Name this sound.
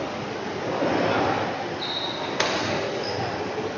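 badminton racket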